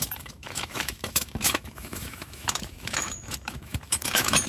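Metal hand tools (sockets, wrenches, ratchets) clinking and rattling against each other as a hand rummages through a soft-sided tool bag, a quick irregular run of clinks.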